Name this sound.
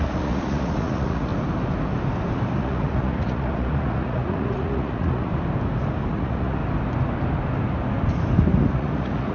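waterfall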